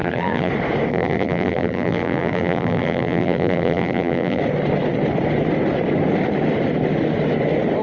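Steady rush of wind buffeting the microphone and water spraying around a towable tube being pulled at speed over the water.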